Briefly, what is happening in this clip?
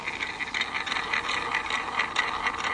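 Small solar-powered DC toy motor whirring steadily through a plastic gearbox, with many small irregular ticks from the gears. It is running weakly on the solar panel's output, with very little torque.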